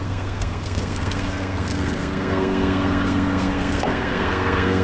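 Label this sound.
motor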